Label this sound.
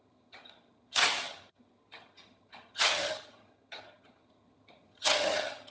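impact driver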